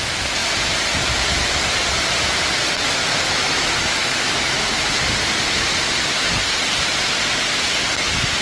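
Steady heavy rain, an even dense hiss, with a couple of sharp drip ticks.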